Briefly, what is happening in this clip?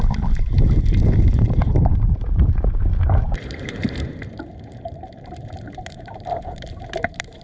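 Underwater sound picked up by a diving camera over a reef. First come many scattered sharp clicks and crackles.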